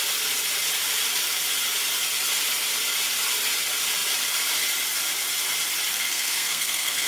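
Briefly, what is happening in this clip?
A180 corn mill, belt-driven by a 2.2 kW electric motor, running steadily while cracking dried corn kernels between its 180 mm grinding plates. It makes a dense, even grinding noise that does not change or break.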